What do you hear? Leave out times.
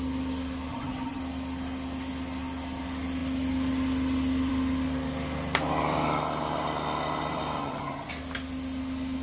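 Privileg Dynamic 7660 front-loading washing machine spinning: a steady hum and whine from its brushed motor and turning drum.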